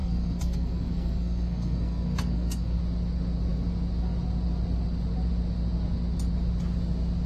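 Steady low machine hum with a faint high whine over it, and a few light sharp clicks from small metal parts being handled as screws are set into a gearbox cover.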